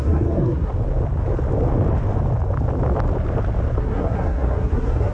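Heavy wind rumble on the microphone of a moving electric moped ridden over a rough mud and gravel byway, with a few sharp knocks a little past two and a half seconds in.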